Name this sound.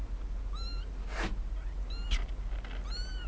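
kitten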